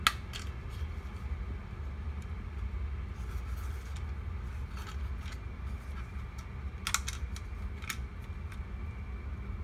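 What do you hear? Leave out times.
Hard plastic clicks and taps from a dashboard camera's body, battery and battery cover being handled. There are several sharp single clicks at irregular intervals over a steady low hum.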